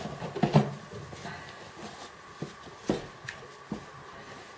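Handling noises from a hiking boot being lifted out of a cardboard shoebox: light rustling and rubbing with a few short knocks, the loudest about a second in.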